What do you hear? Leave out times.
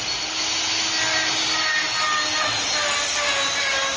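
Electric power tools working teak.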